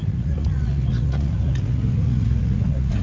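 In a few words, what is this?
vehicle engine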